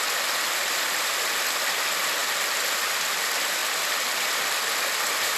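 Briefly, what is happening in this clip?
Shallow stream water flowing and rippling over a low line of rocks: a steady, even wash of water noise.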